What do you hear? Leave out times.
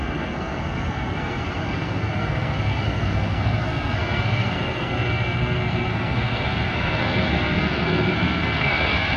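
Boeing 767 freighter's twin jet engines at takeoff power during its takeoff roll: a steady jet roar with a high whine on top, growing louder as the aircraft rolls past.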